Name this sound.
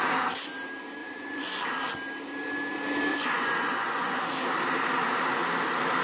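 vacuum cleaner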